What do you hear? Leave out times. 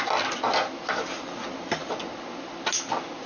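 Plastic plugs and wires being pulled apart and handled on a tabletop while an RC battery charger is disconnected.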